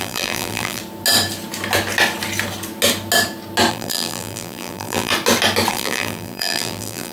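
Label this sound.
spoon and bowl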